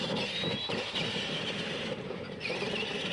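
High-pitched electric motor and gear whine from RC monster trucks racing on a dirt track, rising briefly in pitch about half a second in and otherwise steady, over a rough running noise.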